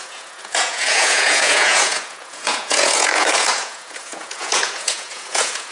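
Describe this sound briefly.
A cardboard shipping box being cut open: a blade slitting the packing tape.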